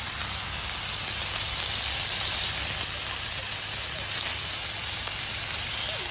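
Sliced pork sizzling on a hot mookata grill pan: a steady frying hiss, with a few light clicks partway through.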